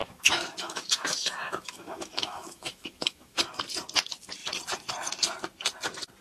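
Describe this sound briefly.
Close-miked chewing of thick, saucy stir-fried noodles.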